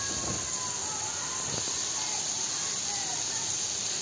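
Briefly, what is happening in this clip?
Gulab jamun dough balls deep-frying in a pan of hot oil, the oil sizzling and bubbling steadily around them.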